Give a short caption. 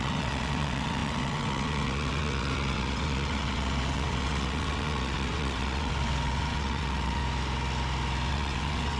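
Sonalika DI-35 tractor's three-cylinder diesel engine running steadily under heavy load while hauling a trolley heaped with sand.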